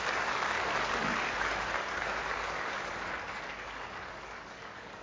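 Audience applauding, loudest near the start and slowly dying down.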